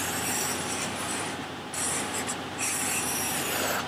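Soft pencil strokes scratching across a paper drawing pad, in three runs with two brief pauses.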